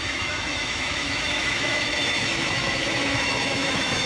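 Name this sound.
train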